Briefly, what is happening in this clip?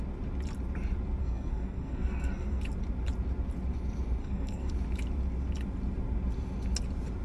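A man chewing a mouthful of crispy fried chicken sandwich, with scattered small crunches and mouth clicks over a steady low hum.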